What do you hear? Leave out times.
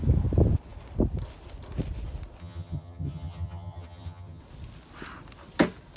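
Wooden nuc box and frames being handled.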